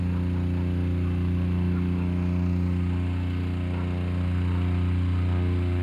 (binaural) man operating a plate compactor, evening a patch of sand at a construction site. the drone fades and morphs as the operator moves behind a concrete manhole.
Poznan, Poland, 7 November